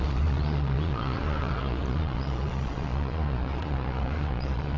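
Steady low rumble of outdoor background noise, with no distinct sounds standing out.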